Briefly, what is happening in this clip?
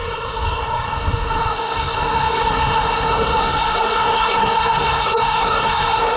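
Small quadcopter's 2400kv brushless motors and propellers whining, the pitch sweeping up at lift-off and rising and falling with the throttle. The whine fades as the quad flies away.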